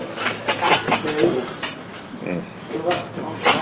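Indistinct background voices of people talking, quieter than the nearby speech, with no clear words.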